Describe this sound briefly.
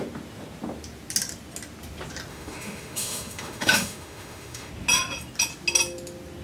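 Metal and glass parts of a small distillation column, copper plates, steel flanges and rods and a glass chimney, clinking and knocking together as they are handled. The knocks come singly and scattered, several with a short bright ring.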